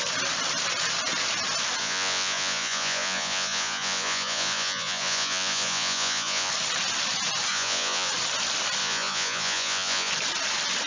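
Thin streams of water falling like a curtain and splashing: a steady rushing, splattering noise.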